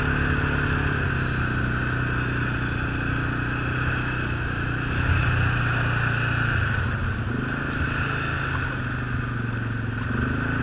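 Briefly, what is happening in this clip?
Snowmobile engine running steadily under way on a packed snow trail.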